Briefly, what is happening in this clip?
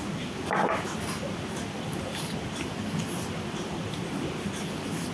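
Thin paintbrush with white gouache stroking across paper, a faint scratchy rubbing.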